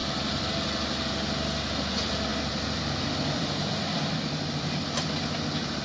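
Heavy diesel engines running steadily: a farm tractor idling and a hydraulic excavator working its boom.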